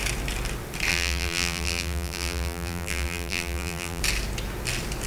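Sesame seeds being sprinkled by hand over raw bread rolls, a soft, irregular rustling and crackling of small grains.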